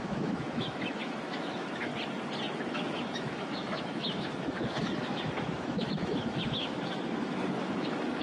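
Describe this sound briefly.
Small birds chirping in many short, high calls, scattered irregularly, over a steady background hiss.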